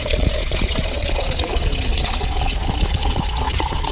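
A thin stream of spring water pouring into a plastic bicycle water bottle and splashing on stone, with a steady hiss. Under it, a filling note rises slowly in pitch as the bottle fills.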